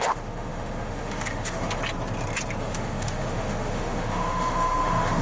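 Truck engine running steadily and slowly getting louder, with a brief thin whine about four and a half seconds in.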